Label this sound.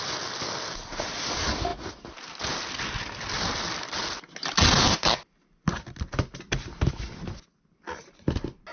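packing paper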